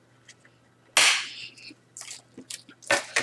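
A single sharp snap or smack about a second in, the loudest sound, dying away quickly, followed by a few softer clicks and rustles from trading cards and their packaging being handled.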